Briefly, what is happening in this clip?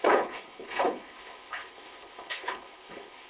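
A few knocks and clunks of objects being handled in a small room.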